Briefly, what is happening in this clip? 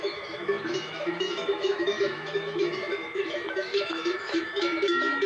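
Many cowbells worn by a grazing herd of cows ringing together, a steady overlapping clang of several different pitches.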